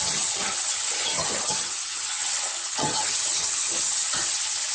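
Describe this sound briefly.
Baby sawi (baby bok choy) sizzling as it is stir-fried in a metal wok, with a slotted metal spatula scraping and knocking against the pan as it is turned.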